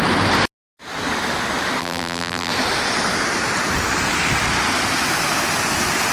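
Steady rush of water from a small brook spilling over low stone weirs, starting after a moment of silence about a second in. Some wind rumbles on the microphone near the end.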